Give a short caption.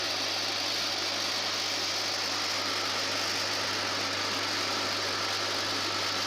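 Vibratory bowl feeder running with a steady low hum from its drive, under a constant dense rattle of steel cylindrical blanks jostling along the steel bowl's spiral track.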